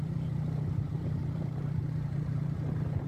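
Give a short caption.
Yamaha motorcycle's engine running steadily while riding along at an even speed, with road noise.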